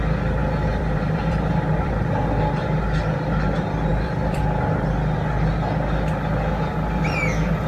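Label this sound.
construction noise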